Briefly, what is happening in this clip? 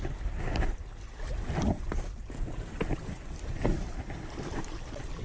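Wind buffeting the microphone in a steady low rumble, with irregular scuffs and knocks of shoes and hands on rock as someone clambers over a rocky shoreline.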